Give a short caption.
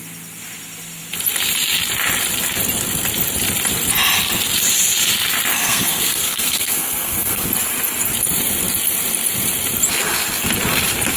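A bicycle being ridden on a paved path: rattling and rolling noise from the tyres and chain, with a rough rushing noise throughout.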